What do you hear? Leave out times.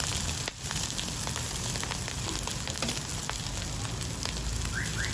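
Basil stir-fry sizzling and crackling in a hot wok.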